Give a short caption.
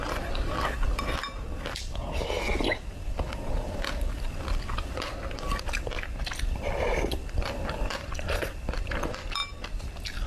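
A person chewing mouthfuls of small hard seeds close to the microphone: a dense run of sharp crunches and crackles as the seeds break between the teeth.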